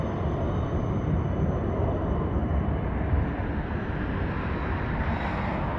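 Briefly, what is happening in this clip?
Outdoor city traffic noise.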